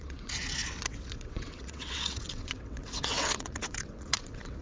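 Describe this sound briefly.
Cable ties being threaded and pulled tight around a giant mud crab's claw.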